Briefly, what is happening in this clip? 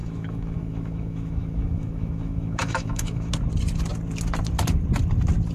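A boat engine running steadily with an even hum.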